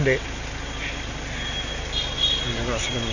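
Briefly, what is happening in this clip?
A motor vehicle running close by: a steady low engine hum and road noise.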